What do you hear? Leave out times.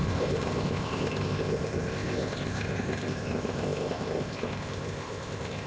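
Mariner 8 hp two-stroke outboard motor running in a test tank. It runs steadily at low speed.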